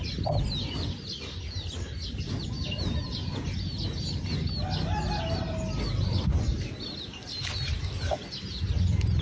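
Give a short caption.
Bird calls.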